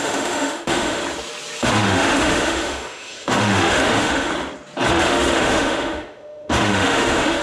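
Countertop blender blending a liquid chili-and-citrus marinade, running in several short bursts that each start suddenly and fade.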